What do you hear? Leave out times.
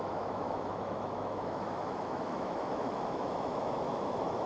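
Swift creek current rushing steadily past at close range, an even, unbroken water noise.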